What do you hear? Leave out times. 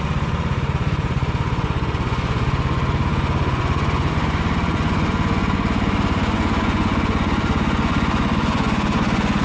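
A steady electric motor whine.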